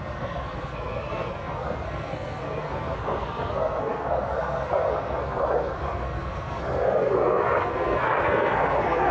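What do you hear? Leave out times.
F-16 fighter jet's single turbofan engine.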